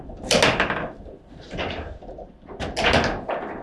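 Foosball table in play: sharp knocks and clacks as the ball is struck by the rod figures and the rods bang and slide. The loudest clatter comes about half a second in, and another comes about three seconds in.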